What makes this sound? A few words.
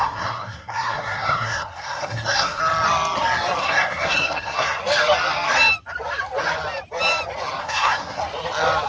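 goose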